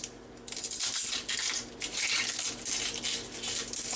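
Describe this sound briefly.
Dry papery skin of a brown onion being peeled off by hand, crackling and tearing.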